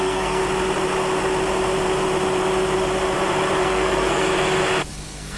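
HARDI airblast mistblower's fan running, heard faintly as a steady hiss with a steady hum, cutting off abruptly about four and a half seconds in.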